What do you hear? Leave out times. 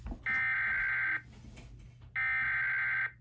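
A TFT EAS 911 encoder sending an Emergency Alert System SAME header for a severe thunderstorm warning: a few front-panel button clicks.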